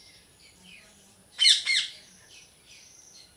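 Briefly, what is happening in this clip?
Green parakeet giving loud, harsh screeching calls.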